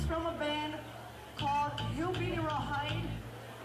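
A woman talking into a stage microphone through the PA, with a low steady hum underneath.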